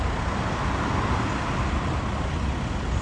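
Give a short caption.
Steady low rumble of road vehicles, an engine running and traffic on the road.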